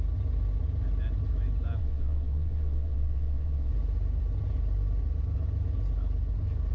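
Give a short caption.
Beechcraft Baron's twin piston engines running, heard inside the cabin as a loud, steady low rumble.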